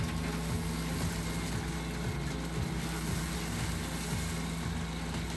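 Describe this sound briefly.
Vactor 2100 combination vacuum truck running with a steady, unbroken drone while its suction hose is lowered into the catch basin.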